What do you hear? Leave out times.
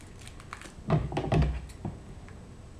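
Foil trading-card pack being cut open with scissors and its wrapper crinkled as it is pulled apart.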